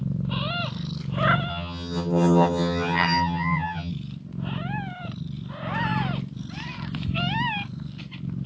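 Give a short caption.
Sphynx mother cat purring steadily while nursing newborn kittens.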